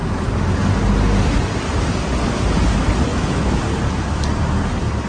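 Canal passenger boat under way: its engine runs with a steady low hum under a constant rush of water and wind.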